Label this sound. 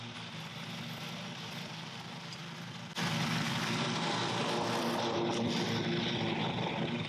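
lawn mower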